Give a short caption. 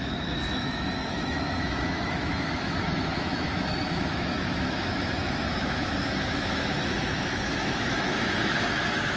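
MiG-17's turbojet engine running as the jet taxis, with a whine that rises steadily.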